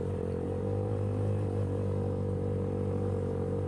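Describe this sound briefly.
Quad (ATV) engine running under throttle while riding a trail.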